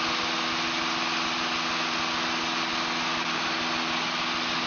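Light single-engine piston airplane's engine running steadily in the climb, an even drone heard from inside the cockpit.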